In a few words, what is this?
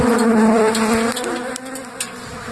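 bees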